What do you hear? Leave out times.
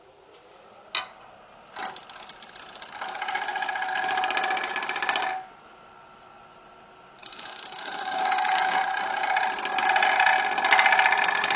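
Bowl gouge cutting a spinning natural-edge elm crotch blank on a wood lathe, making a fast rattling cut in two passes.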